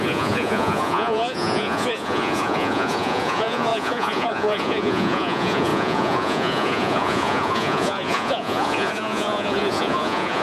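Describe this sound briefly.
Primeval Whirl spinning coaster car running, with the riders' voices going on over the ride noise throughout.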